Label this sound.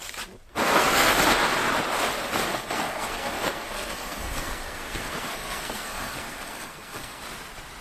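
footsteps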